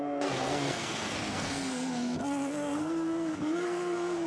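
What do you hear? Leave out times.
Rally cars at full throttle, their engines revving hard and rising and falling in pitch through gear changes as the cars slide through corners.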